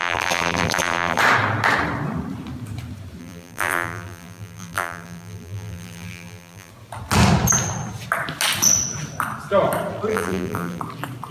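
Spectators clapping, about two claps a second, dying away by about two seconds in. Near the end comes a short table tennis rally: the ball clicks sharply off bats and table several times in quick succession.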